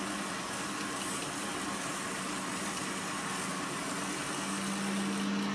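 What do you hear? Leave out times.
Bench grinder motor running steadily, spinning an ATV axle in a makeshift lathe, with a steady hum. Over the hum comes a continuous scraping of a hand-held tool cutting metal off the turning axle.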